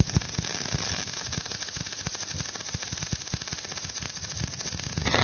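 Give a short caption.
Electric arc welding on a steel bar.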